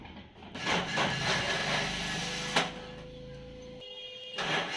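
A vehicle's starter motor cranking the engine in an even, repeating churn that starts near the end, with a sharp click about halfway through before it. The engine has sat unused for days and is slow to catch.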